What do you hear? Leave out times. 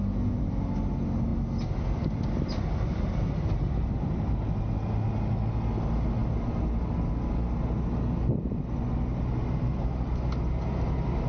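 JAC truck's engine running and tyres on the road, heard inside the cab while driving; the engine note shifts in pitch several times.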